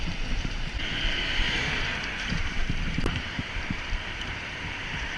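Riding a bicycle: wind buffeting the microphone over a rough rumble from the tyres on the road, with frequent small knocks from bumps. From about half a second in, a steadier hiss joins.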